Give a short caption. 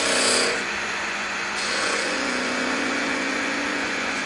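A turning tool cutting the neck of a spinning green magnolia blank on a wood lathe: a steady scraping hiss of shavings over the lathe's hum, easing and picking up a few times as the tool moves.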